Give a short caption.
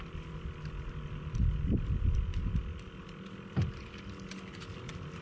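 Spinning reel being cranked to bring in a hooked jack, with scattered light clicks over wind rumbling on the microphone and a faint steady hum.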